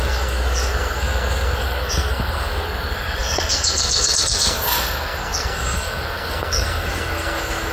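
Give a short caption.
Birds chirping in quiet forest ambience.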